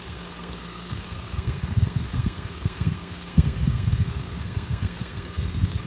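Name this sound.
ambient noise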